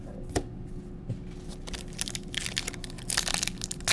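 Foil trading-card pack wrapper being torn open and crinkled by hand. A single sharp click comes under a second in, and the crackly crinkling starts about halfway and is loudest near the end.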